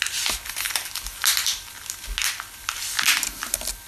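A pet bird pecking and pulling at a plastic bag of jellybeans, trying to get it open: irregular crinkling and rustling of the plastic, with a few sharper crackles.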